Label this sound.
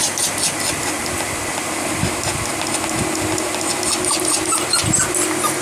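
dog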